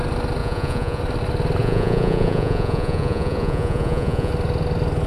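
Motorcycle engine running steadily while riding, a low even pulse with a steady hum over it, swelling slightly about two seconds in.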